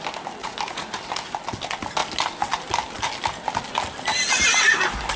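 Horse hooves clip-clopping irregularly on hard ground, mixed with other scattered knocks. A short, high, wavering cry stands out about four seconds in.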